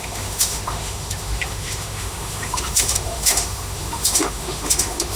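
Scattered light metallic clicks and taps at an uneven pace as a wrench works the lower mounting bolt of a car's rear shock absorber, over a low steady hum.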